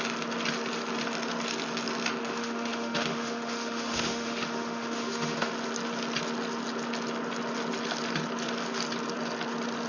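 Electric cooktop humming steadily as it heats a pan of oil, a constant low tone with an even background hiss and a few faint ticks.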